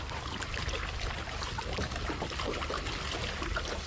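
Small waves lapping and slapping against a fishing boat's hull, with many short irregular splashes over a steady low rumble.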